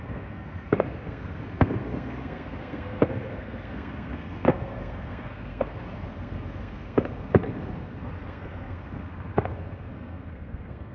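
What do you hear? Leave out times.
Fireworks display.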